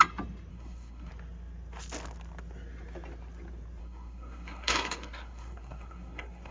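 Hand tool clicking sharply against metal a couple of times near the start, then two short rasps, as it works the star-wheel adjuster inside a rear drum brake. The adjuster is being backed off to relieve shoes that have the wheel locked up solid.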